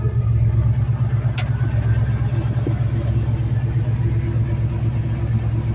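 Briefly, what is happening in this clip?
1978 Chevrolet C10 pickup's engine running steadily, heard from inside the cab.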